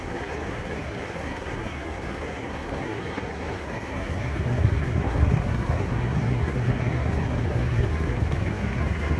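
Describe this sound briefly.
Shallow stream flowing steadily over a stony bed, a constant rush of water.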